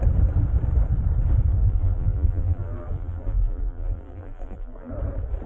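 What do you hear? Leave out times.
Electric bike being ridden over a mown field: wind buffeting the handlebar-mounted microphone and tyres rumbling on the stubble.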